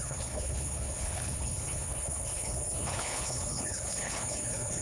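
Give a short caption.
Insects trilling steadily in a continuous high-pitched tone, with scattered short bird chirps over a faint low rumble.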